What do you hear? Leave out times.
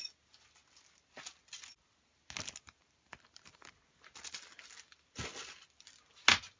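A cardboard shipping box being opened by hand: tape tearing, cardboard flaps rustling and bending back, and packaging crinkling, with a few sharp knocks.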